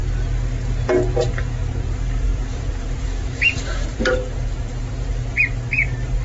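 Ducklings paddling in a stainless-steel sink, giving a few faint short peeps. There are two light knocks against the steel, the first about a second in with a brief ring, all over a low steady hum.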